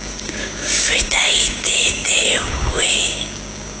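Slow, soft speech in Hindi: a few words with hissy 's' sounds, then a pause, over a faint steady hum.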